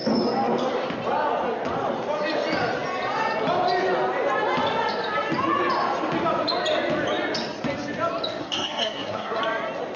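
A basketball bouncing repeatedly on a hardwood gym floor, with indistinct chatter from spectators and players echoing through a large gym.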